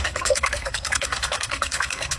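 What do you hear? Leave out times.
Eggs and seasonings being beaten in a ceramic bowl with a metal utensil: rapid, steady clicking of the utensil against the bowl with the liquid egg mixture sloshing.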